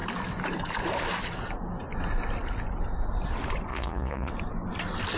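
A hooked bass splashing and thrashing at the water's surface as it is reeled in close to the bank, in short irregular splashes.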